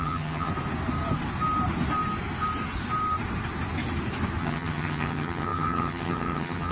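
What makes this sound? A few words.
backup alarm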